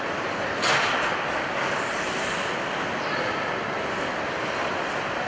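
Steady, echoing ice-arena room noise, with one sharp loud knock about half a second in that rings out briefly in the rink.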